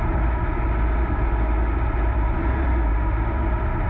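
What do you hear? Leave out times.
V8 engine of a dirt Super Late Model race car running loud and steady at an unchanging pitch, heard from on board the car.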